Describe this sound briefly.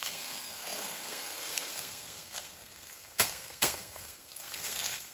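Dry bamboo leaves rustling and crackling under bare feet and as a long bamboo pole is pulled through the leaf litter.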